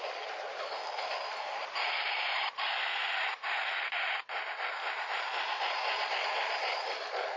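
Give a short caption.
Garden-railway model steam locomotive running along the track: a steady rattling, scraping noise that grows louder as it comes close.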